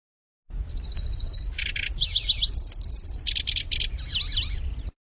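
Pallas's grasshopper warbler (kecici belalang) singing a varied, fast phrase lasting about four seconds: high buzzy trills alternate with a lower rattle, quick sharp chipping notes and falling slurred notes near the end. It starts just under half a second in and cuts off abruptly.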